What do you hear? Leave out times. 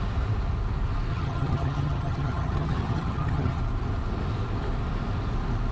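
Steady wind rumble on the microphone and tyre noise from a bicycle rolling along an asphalt road.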